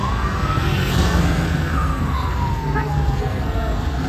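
A siren's slow wail: one long rise in pitch, then a long fall that bottoms out near the end and starts to rise again, over the low rumble of street traffic.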